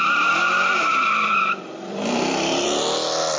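Dodge Challenger's rear tyres squealing in a burnout launch, a loud steady high squeal with the engine revving up and down beneath it. The squeal stops sharply about one and a half seconds in, and the engine then climbs again as the car accelerates away.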